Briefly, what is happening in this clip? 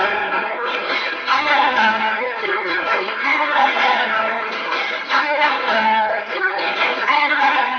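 A ring of six church bells, with a tenor of 8-3-22 cwt tuned to G, rung full-circle in changes. The strikes follow one another in an even, unbroken stream of different notes.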